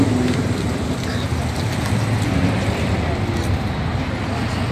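Steady low outdoor rumble with a light hiss over it, without any distinct event.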